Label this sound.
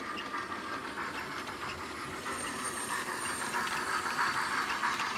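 model train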